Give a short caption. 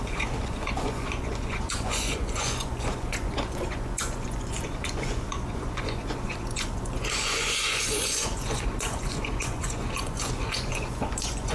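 Close-miked chewing and biting of tough grilled pork rib meat, with scattered small clicks and mouth noises over a low steady hum.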